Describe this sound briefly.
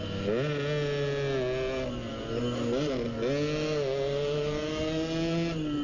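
Yamaha RX-King 135 cc single-cylinder two-stroke motorcycle under way, heard from the saddle. The engine's pitch climbs as it revs up through the gears and drops at each gear change or when the throttle closes, several times over.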